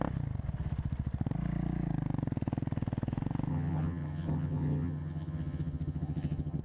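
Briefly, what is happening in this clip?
KTM 690 Duke's single-cylinder engine running while the bike is ridden, its note rising and falling with the throttle.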